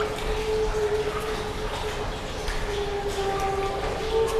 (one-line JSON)
{"title": "Voices in the Old Sewage Cleaning Station", "date": "2009-08-10 09:35:00", "description": "Visitation of sedimentation tanks in complex of Old Sewage Cleaning Station in Bubeneč. There are 10 sedimentation tanks 90 meters long and 6 meters deep. There is amazing acoustics In the space just 4 meters under the ground. The length of the sound delay is about 12 seconds. You can hear the voice of sound artist Kanade and running water.", "latitude": "50.11", "longitude": "14.40", "altitude": "183", "timezone": "Europe/Prague"}